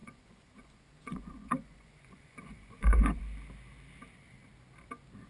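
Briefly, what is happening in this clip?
Gusts of wind buffeting the microphone of a camera mounted on a stalled quad, with scattered knocks and a patch of rapid rattling and clatter from the machine being handled.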